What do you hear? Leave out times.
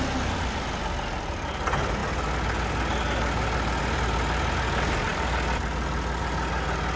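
Massey Ferguson tractor diesel engine running just after start-up, a little above idle.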